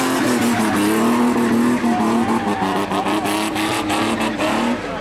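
Nissan 1400 bakkie spinning: its engine held at high revs with a wavering note while the rear tyres squeal and scrub on the dirt. The engine note dips briefly near the end, then picks up again.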